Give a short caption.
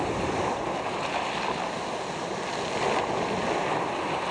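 Small sea waves breaking and washing in foam over a pebble beach, close to the microphone.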